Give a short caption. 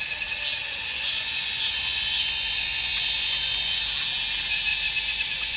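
A steady chorus of insects trilling and buzzing at several high pitches at once, with a few faint clicks.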